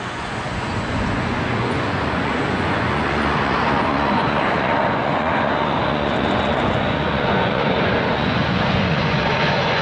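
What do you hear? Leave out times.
Four Pratt & Whitney PW4056 turbofans of a Boeing 747-400 on final approach to landing.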